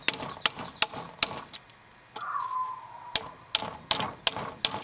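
Claw hammer working nails out of a metal carpet edge strip: a run of sharp, irregular metallic taps and clicks, about three or four a second, with a short squeal that falls in pitch about two and a half seconds in.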